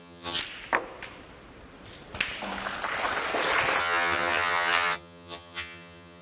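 Snooker balls clicking: sharp knocks of the cue striking the cue ball and balls colliding. Audience applause begins about two seconds in and cuts off suddenly about three seconds later, followed by two more clicks.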